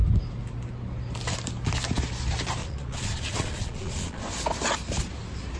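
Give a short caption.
Cardboard mailer being handled and opened by hand: scattered rustling, light taps and crinkling of cardboard, packing tape and bubble wrap.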